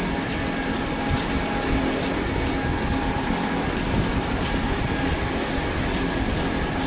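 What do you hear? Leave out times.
Mountain railway train running downhill, heard from on board: a steady rumble of wheels on the track, with a faint steady whine.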